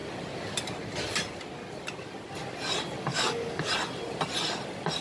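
A steel cleaver and metal tongs knocking on a plastic cutting board, with one sharp knock about a second in. In the second half, several short scrapes as the cleaver blade is dragged flat across the board.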